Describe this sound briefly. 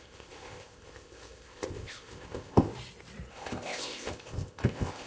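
Cardboard shipping box being opened and its bubble-wrap packing pulled out: irregular rustling and crinkling with scattered sharp knocks of cardboard.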